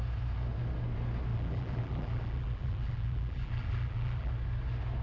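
Vehicle engine running steadily: a loud, constant low drone with a rushing noise over it, as heard while riding in the vehicle.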